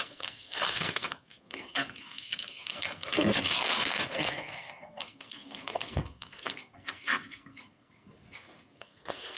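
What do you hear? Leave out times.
Chocolate-bar wrappers crinkling as they are unwrapped by hand: the plastic outer pack and the thin gold and silver foil inner wrap of a Cadbury Dairy Milk Silk bar.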